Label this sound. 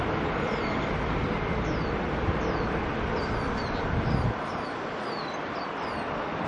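traffic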